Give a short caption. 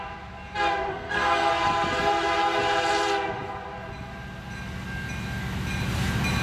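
Diesel freight train passing.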